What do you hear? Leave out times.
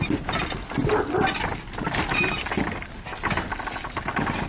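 A horse's hooves clip-clopping at a walk on a paved road as it pulls a wooden cart, with many irregular short knocks.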